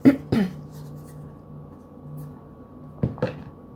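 Handling noise from a tarot guidebook and cards being picked up on a table: two soft taps about half a second in and two more near three and a half seconds in, over a faint steady hum.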